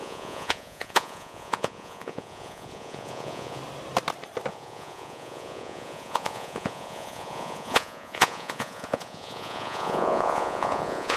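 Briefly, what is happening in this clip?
Skateboard wheels rolling over hard pavement, with many sharp clacks of the board striking the ground.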